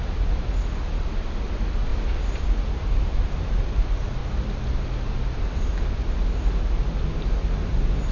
Radajewo, bike path along Warta river - forest abmience
(binaural recording) summer ambience in the forest near Radajewo village. (roland r-07 + luhd PM-01 bins)
wielkopolskie, Polska, August 2019